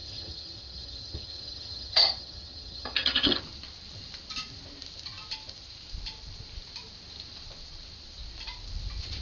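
Kitchen handling sounds: one sharp metallic click about two seconds in, then a short clattering rattle a second later, as a metal jar-lid ring is set down on the table. Light taps follow as pickle slices are laid on the burgers, over a steady high hiss.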